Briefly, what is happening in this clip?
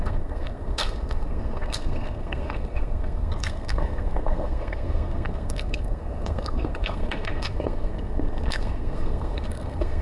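Close-miked chewing and biting of a person eating, with scattered sharp mouth clicks and crunches over a low steady hum.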